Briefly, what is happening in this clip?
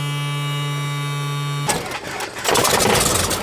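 Small single-engine Cessna's piston engine being started from the cockpit.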